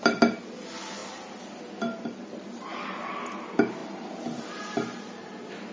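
A silicone spatula stirring and scraping a thick cream-and-yogurt mixture in a glass bowl, with about five sharp clinks and knocks against the glass, the loudest two close together about half a second in.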